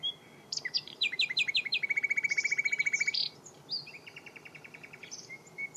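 Songbird singing: a few short downward-sweeping whistled notes, then a rapid trill about one and a half seconds in. A softer trill follows about a second later, with scattered chirps near the end.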